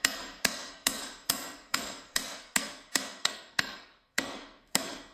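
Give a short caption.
Hand hammer striking a glowing mild steel bar on an anvil, drawing it down.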